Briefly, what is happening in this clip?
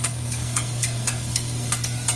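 Chicken, shrimp and vegetables sizzling on a hibachi teppanyaki griddle over a steady low hum.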